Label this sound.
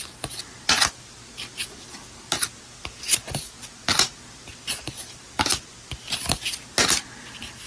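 trading cards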